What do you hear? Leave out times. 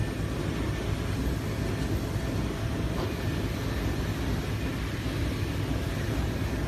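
Six-spindle CNC machine for circuit boards running, a steady, even mechanical noise with no pauses.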